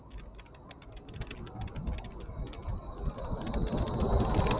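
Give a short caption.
Street-riding noise picked up by a handlebar-mounted camera: a low road rumble with fast, irregular clicking rattles.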